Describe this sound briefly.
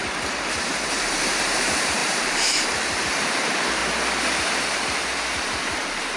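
Sea surf breaking and washing up a sandy beach: a steady rush of waves.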